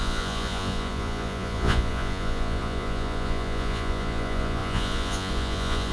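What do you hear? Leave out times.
Heuliez GX 137 city bus engine running steadily.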